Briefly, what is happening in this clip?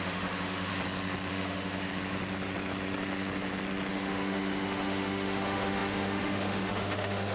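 RED V12 twin-turbo diesel engine of an Air Tractor 301 crop duster, running and turning its propeller, with a thin high whine above the engine note.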